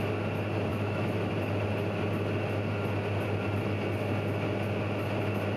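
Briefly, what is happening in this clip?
Steady drone of a tractor's diesel engine pulling a chaser bin beside a working combine harvester, with a strong constant low hum and no change in pitch.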